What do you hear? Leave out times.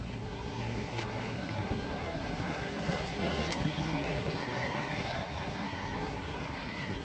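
Road traffic on a city street: cars and a van driving past, a steady rumble of engines and tyres.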